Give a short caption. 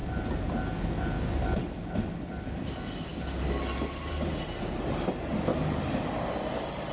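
JR Kyushu KiHa 47 diesel railcars running past at low speed, their diesel engines running and wheels clattering over rail joints.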